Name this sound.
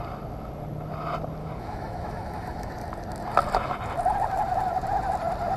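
fishing reel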